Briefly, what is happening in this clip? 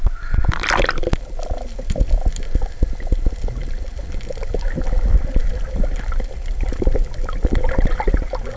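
Water heard through a camera held underwater.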